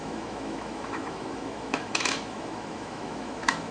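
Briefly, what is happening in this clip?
Plastic LEGO pieces clicking and knocking as a LEGO puzzle box is pulled apart and its parts are set down on the table.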